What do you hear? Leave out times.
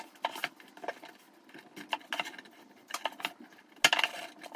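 Handling sounds of paper being water-stretched over a square art panel on a table: a wide flat brush sweeping over the damp paper, and hands rubbing and pressing it down. Several sharp knocks and clicks come through as the panel and tools are moved about.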